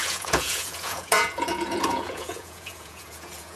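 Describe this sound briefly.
A sponge scrubbing a stainless steel pot in a stainless sink, with scattered knocks and clinks of the pot. This is the first wash of a new pot to scrub off factory polishing compound.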